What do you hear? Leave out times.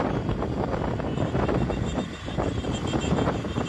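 Loud wind and engine noise from riding on a moving vehicle in a road convoy, with a mass of motorcycle engines running close behind.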